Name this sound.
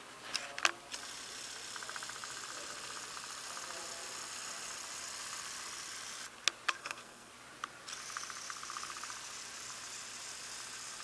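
room tone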